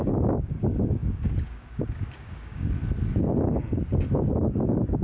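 Wind buffeting the microphone in loud, uneven gusts, easing off about one and a half seconds in and picking up again about a second and a half later.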